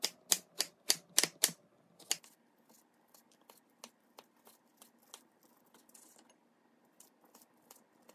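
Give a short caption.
Kitchen food-preparation sounds.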